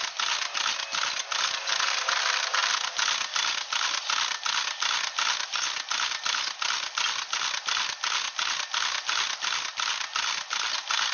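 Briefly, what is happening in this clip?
Wheels of loaded crude-oil tank cars clattering over a rail diamond crossing.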